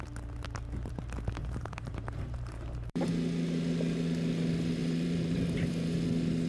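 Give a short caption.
Diesel engines of tracked excavators running steadily at constant speed, a deep even drone with an occasional faint click or knock.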